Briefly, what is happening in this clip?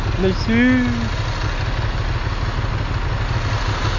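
Ducati Monster's V-twin engine running under a rider in city traffic, a steady low rumble.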